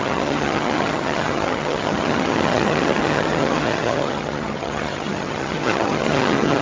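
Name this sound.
waves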